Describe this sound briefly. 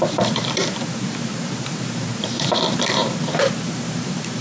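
Rubber loom bands being stretched and snapped onto the plastic pegs of a Rainbow Loom: faint scattered clicks and snaps in small clusters, with pauses between.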